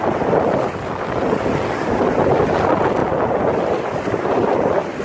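Wind buffeting the microphone over the steady wash of ocean surf, rising and falling in loudness.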